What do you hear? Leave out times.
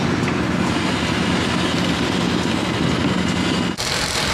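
Construction-site machinery.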